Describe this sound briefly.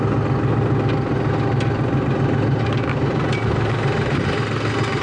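Tractor engine running steadily with a low, even hum, with a few light rattles now and then.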